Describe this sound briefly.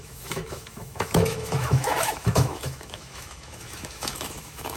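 A curling iron being handled at a wire basket.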